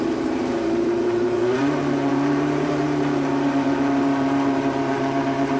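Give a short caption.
Williams FW04 Formula One car's Ford-Cosworth DFV V8 running, held at raised revs with the throttle steady.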